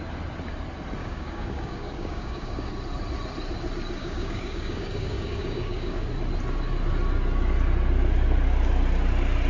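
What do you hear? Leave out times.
Road traffic on a wet street: a steady low rumble of engines, with cars passing.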